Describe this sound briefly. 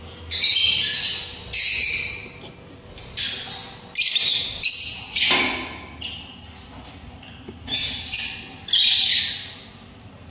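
Caged birds squawking: harsh, raspy calls in short bursts that come in irregular runs, with brief quiet gaps between them.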